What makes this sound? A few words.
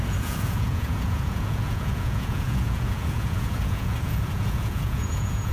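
bus engine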